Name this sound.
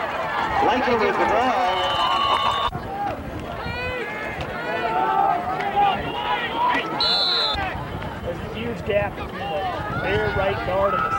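crowd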